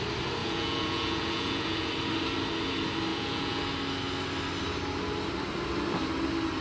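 Doosan DX225LCA crawler excavator's diesel engine running steadily under load as it swings its boom and works its bucket, a constant engine drone with a few held tones.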